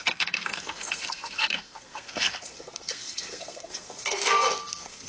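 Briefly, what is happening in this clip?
Dense clicks, knocks and rustles from hands working a metal skewer rod through a raw whole chicken and from rods poking at burning wood.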